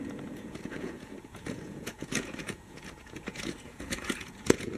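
Plastic toy bus rolling on a play mat with a low rumble and scattered clicks and knocks. Near the end it gives a sharp plastic knock, the loudest sound, as it bumps over the toy tram track against the toy tram.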